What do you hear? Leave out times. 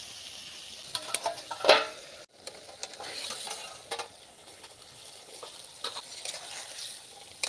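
Chicken pieces sizzling as they fry in a metal kadai, with a spoon stirring and clinking against the pan.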